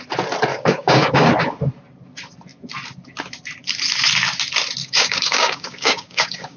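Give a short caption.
Upper Deck SP Authentic hockey card packs being torn open by hand: wrappers crinkling and tearing in a long run of short rustling bursts, with the cards handled in between.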